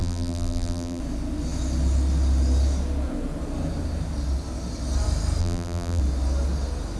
nervous driver (not able to shut down the motor)
the city, the country & me: april 19, 2011
Berlin, Germany, April 2011